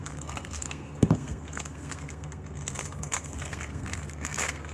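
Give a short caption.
Foil-lined instant ramen wrapper crinkling and crackling in irregular bursts as it is handled and the noodle block is worked out of it.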